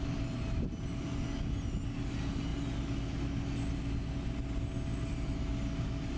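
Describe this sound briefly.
Heavy diesel engines running steadily.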